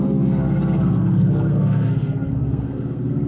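A single-engine propeller plane flying overhead: a loud engine and propeller drone whose pitch drifts slowly lower as it passes.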